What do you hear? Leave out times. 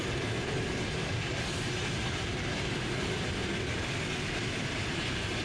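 Passenger coaches of a long train rolling past at speed: a steady rumble and rattle of steel wheels on the rails that keeps on without a break.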